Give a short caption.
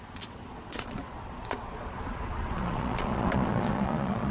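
Scattered light clicks and taps of a plastic mains plug and power cable being handled and unwound from an air fryer.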